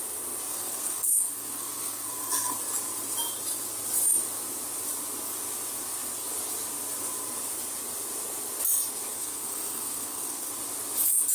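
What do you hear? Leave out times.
Oil and masala sizzling steadily in a metal karahi, with metal tongs clinking against the pan several times as the fried stuffed eggplants are lifted out.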